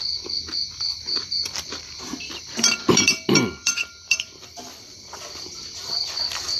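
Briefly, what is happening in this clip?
A metal spoon scrapes and clinks against a ceramic plate.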